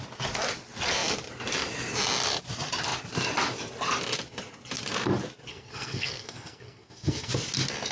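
A cat scuffling and pouncing on a hardwood floor while tangled with a string toy: irregular scrabbling, paw taps and thumps, the loudest thump about halfway through.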